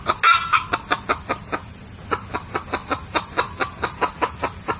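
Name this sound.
junglefowl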